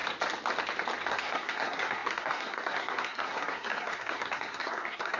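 A roomful of people applauding, a dense, steady patter of hand claps.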